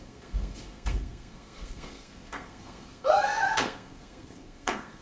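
Light thumps from a small child climbing onto a wooden dining table, then a brief high wordless squeal from the child about three seconds in, and one sharp click near the end.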